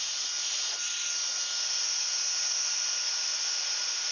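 Heat gun running at a steady pitch, its fan blowing hot air with an even hiss and a faint steady whine, shrinking heat-shrink tubing over a spliced wire.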